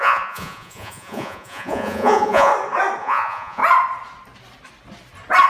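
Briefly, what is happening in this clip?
Dog barking repeatedly for its supper, about ten barks in irregular bunches.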